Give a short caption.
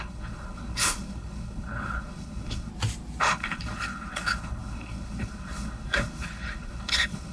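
Scattered clicks and knocks of hard 3D-printed plastic parts as an airsoft folding gun is handled and its pieces shifted.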